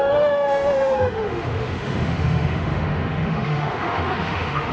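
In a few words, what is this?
voice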